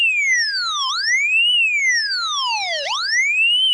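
VVco Sports Almanac theremin guitar pedal giving a pure, whistling theremin tone that swoops up and down in pitch. It slides down, jumps back up, slides down lower about three seconds in, then climbs again. The pedal's pitch-climbing switch is being engaged and released, sending the tone up and letting it drop back.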